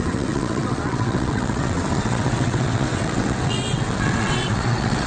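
Steady low rumble of street traffic, with short high-pitched horn-like toots about three and a half and four and a half seconds in.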